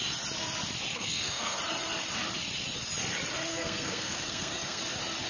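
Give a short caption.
Electric angle grinder running with an abrasive disc, working a steel hair-clipper blade; its high motor whine dips in pitch now and then, with a few louder surges of grinding noise.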